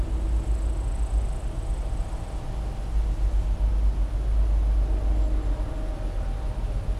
Utena, Lithuania, in abandoned factory
the building of abandoned factory (soviet era relict). echoes of traffic, winds and... ages
Utenos rajono savivaldybė, Utenos apskritis, Lietuva, 10 September